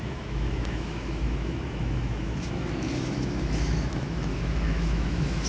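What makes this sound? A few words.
background rumble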